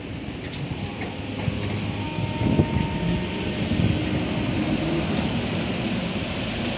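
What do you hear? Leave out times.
A Tatra T6A5 tram pulling away, its wheels running on the rails with faint steady tones underneath.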